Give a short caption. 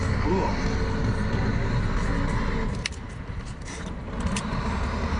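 An engine running steadily throughout.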